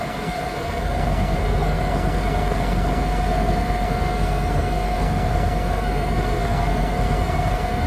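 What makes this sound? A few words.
vacuum pump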